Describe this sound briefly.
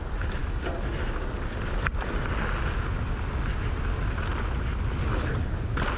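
Mountain bike riding fast down a dirt trail: wind rumbling on the microphone, over tyre noise on dirt and rock, with scattered sharp knocks and rattles from the bike on rough ground.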